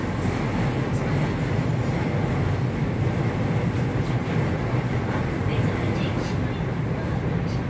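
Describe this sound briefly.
A Seoul Metro Line 2 Hyundai Rotem train running, heard from inside the car by the doors: a steady low rumble of wheels on rail.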